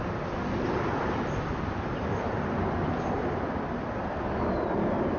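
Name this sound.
train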